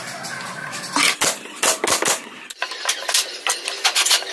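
Handling knocks from loose pine frame strips on a workbench: a few sharp wooden knocks about one and a half seconds in, then lighter taps and clicks, one sharper click near the end.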